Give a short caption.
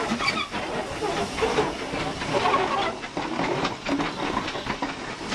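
Steam locomotive working close by.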